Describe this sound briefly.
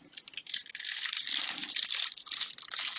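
Foil wrapper of a Magic: The Gathering set booster pack being torn open and crinkled.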